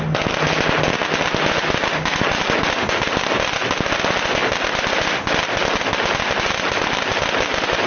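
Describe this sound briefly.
Winda Fireworks 'Dancing with Ghost' fountain firework burning.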